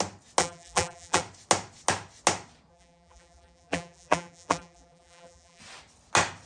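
Mallet knocking on the aluminium tail housing of a T5 transmission, about three sharp knocks half a second in three runs with short pauses between. The knocks are meant to break the tail housing loose from the case, where Permatex sealant won't let go.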